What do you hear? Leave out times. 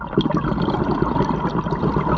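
Scuba diver breathing through a regulator underwater: a short hissing inhale.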